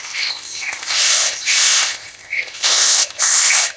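Hand-pumped knapsack sprayer's wand spraying liquid fertilizer as a mist, in four short hissing bursts that come in two pairs.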